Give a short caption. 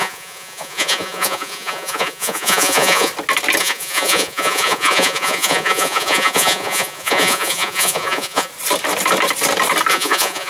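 Small diecast metal parts clinking against each other and the side of a plastic tub as they are handled and scrubbed in liquid paint stripper.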